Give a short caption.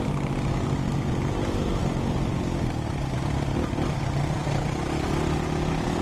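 Dirt bike's four-stroke single-cylinder engine running on a trail ride, heard from on the bike itself, its pitch climbing and dropping again and again as the rider works the throttle and gears.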